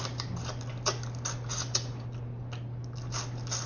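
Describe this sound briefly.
Close-miked eating of snow crab legs: shell pieces cracking and meat being picked out and chewed.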